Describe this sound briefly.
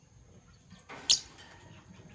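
Fischer's lovebirds chirping.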